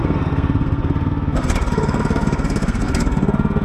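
Small petrol engine mounted on a single-rail monorail cart running steadily at a fast idle, a quick even chugging like a lawn mower's.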